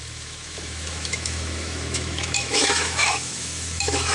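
Metal spatula stirring and scraping raw basmati rice into frying masala and vegetables in an aluminium pressure cooker, with a couple of rasping strokes in the second half over a gentle sizzle. A steady low hum runs underneath.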